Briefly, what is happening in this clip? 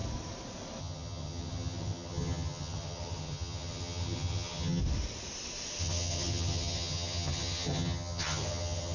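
A canister vacuum cleaner running.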